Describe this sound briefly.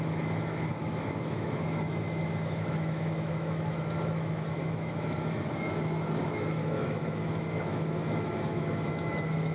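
John Deere 8530 tractor's six-cylinder diesel engine running steadily under load while pulling a manure spreader, heard from inside the cab: an even drone with a thin steady whine above it.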